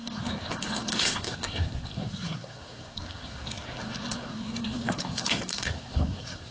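Rubber bands being stretched and let go around a watermelon, with two sharp snaps, about a second in and near the end, among small clicks and light rustling of a plastic bag of rubber bands.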